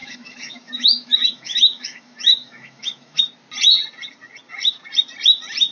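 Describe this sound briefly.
Guinea pig squeaking.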